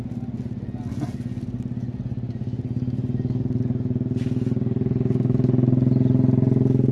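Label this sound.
engine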